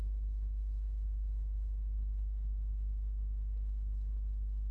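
Steady low electrical mains hum with a stack of overtones, unchanging in pitch and level.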